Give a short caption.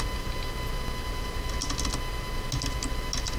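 Computer keyboard keystrokes.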